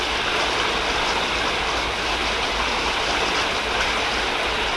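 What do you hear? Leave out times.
Steady rushing of a shallow, fast-flowing river as water runs over a riffle.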